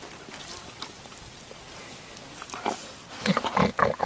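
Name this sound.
dog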